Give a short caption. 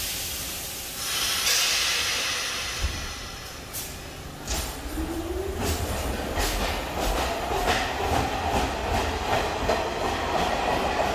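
A New York City Subway A train departing a station.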